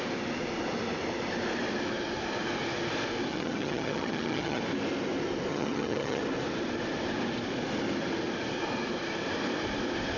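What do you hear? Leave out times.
Container freight train passing at speed on the nearest track: the steady rolling noise of its loaded flat wagons' wheels on the rails, with no pause from wagon to wagon.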